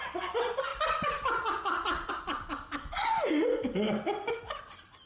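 A man laughing in a long run of quick laughs that fades away over the last second or so.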